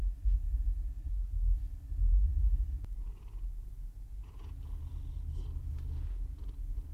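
Large long-haired cat purring contentedly, a steady pulsing low rumble close to the microphone. Soft rustling joins in from about halfway.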